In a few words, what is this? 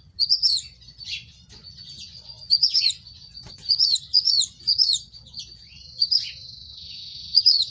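finch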